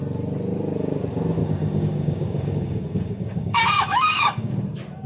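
A caged junglefowl-type rooster crows once, a short two-part crow about three and a half seconds in. Under it runs a steady low engine hum that swells and then fades.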